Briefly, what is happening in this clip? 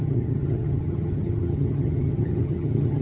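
Airliner cabin noise in cruise flight: a loud, steady drone of engines and airflow with one strong low hum that holds constant throughout.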